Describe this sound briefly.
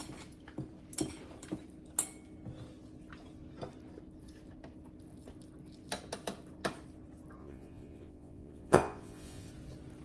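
Spoons and utensils clinking against ceramic bowls and dishes during a meal: scattered light clinks.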